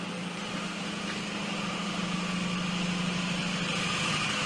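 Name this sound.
vehicle engine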